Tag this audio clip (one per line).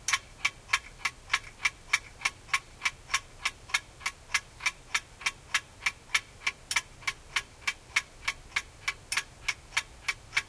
clock
tick
ticking